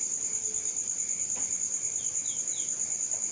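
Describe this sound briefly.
A steady, high, evenly pulsing insect trill like crickets.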